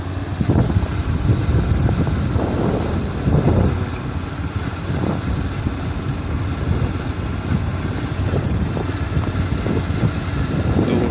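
Motor scooter being ridden along a road: a steady low rumble of its engine and the rush of air past the microphone, with uneven louder gusts.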